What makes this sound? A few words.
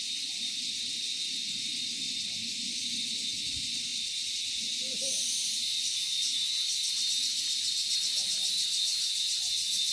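insects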